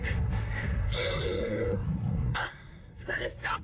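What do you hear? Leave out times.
A young woman laughing, with high-pitched giggles and squeals.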